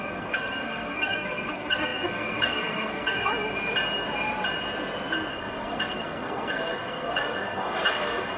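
Freight train rounding Horseshoe Curve at a distance, its wheels squealing against the rails on the curve in steady high-pitched tones that break off and resume at a regular beat.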